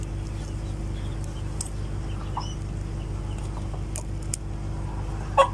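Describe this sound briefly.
Chickens clucking faintly over a steady low hum.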